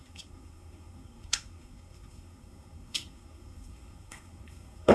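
Handling of a laptop's USB-C power adapter and cable on a desk: a couple of light clicks, then two louder soft knocks near the end as things are set down.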